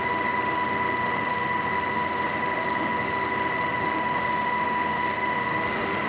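Steady, unchanging machine-like noise: an even hiss with a constant high whine sounding at two pitches.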